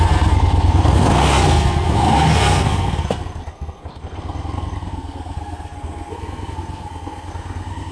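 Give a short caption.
Victory Vision Tour's V-twin engine idling steadily.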